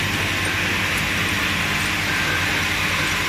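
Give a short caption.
Automatic bottle filling and capping machine running.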